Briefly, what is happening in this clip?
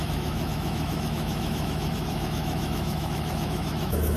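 Light helicopter running on the ground at idle: a steady engine and rotor sound that grows louder as it is approached.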